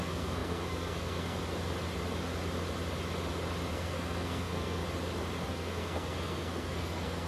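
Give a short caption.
Steady drone of a light propeller airplane's engine and propeller heard inside the cockpit in cruise: a deep, even hum that holds the same pitch throughout.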